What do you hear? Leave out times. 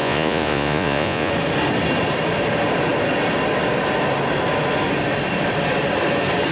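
Freight train of covered hopper cars rolling past: steady rumble and clatter of steel wheels on the rails.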